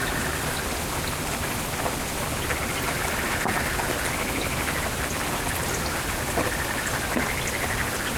rain frog 210511 0085
Rain at night with frogs in the background